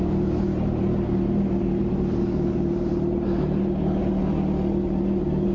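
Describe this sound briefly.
Motorcycle engine and exhaust running at steady revs: a constant low hum whose pitch does not change.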